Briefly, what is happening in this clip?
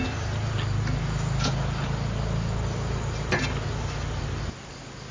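Light metallic clinks of aluminium idli steamer plates as rice-dough balls are set in and the plates are stacked, three or four sharp clicks in all.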